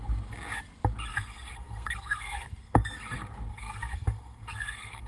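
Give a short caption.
Bow wave of a small boat under motor rushing and splashing against the hull, over a steady low rumble.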